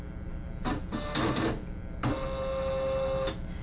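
Husqvarna Viking Designer Jade 35's embroidery unit moving the hoop into position as a design is loaded: short bursts of motor whirring, a knock a little past halfway, then a steady hum for about a second.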